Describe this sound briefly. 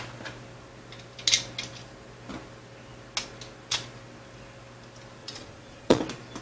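Scattered clicks and short clatters of an aluminium T-slot extrusion, small metal T-slot nuts and a plastic 3D-printed bracket being handled and fitted together on a wooden table.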